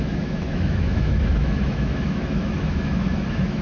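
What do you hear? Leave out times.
GO Transit bilevel passenger train heard from inside the coach: the steady rumble of the car rolling along the track.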